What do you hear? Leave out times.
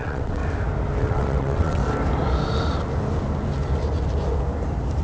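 Knife slicing through a raw leg of lamb on a wooden cutting board while it is boned: faint scrapes and small clicks over a steady low hum.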